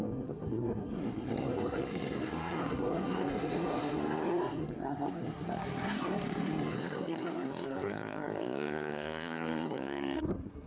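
Off-road racing engine running hard at speed, its pitch rising and falling repeatedly as the throttle is worked through the gears. The engine sound cuts off suddenly near the end.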